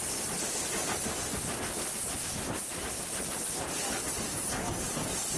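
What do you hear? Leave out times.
Steam-hauled wooden passenger train heard from an open carriage window: wheels clattering over the rail joints under a steady rushing noise.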